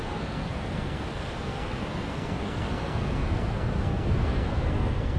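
Ocean surf breaking, a steady rush of waves with wind buffeting the microphone.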